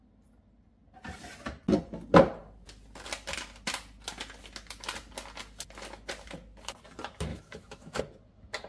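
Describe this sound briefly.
Clear plastic under-shelf storage case being handled on a refrigerator shelf, with irregular plastic clicks, knocks and rattles against the shelf.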